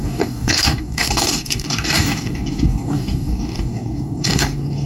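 Metal hand tools being rummaged through: a few separate clinks and short rattles, the loudest a sharp knock under a second in.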